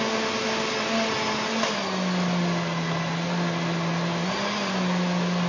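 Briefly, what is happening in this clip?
Electric blender running steadily, pureeing watermelon rind pieces with ginger and water.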